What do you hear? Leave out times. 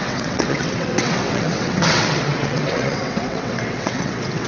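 Indistinct background voices of people nearby.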